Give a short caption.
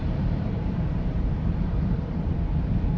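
Steady road noise from inside a car driving on a snow-covered highway: engine rumble and tyres on the wet, snowy pavement.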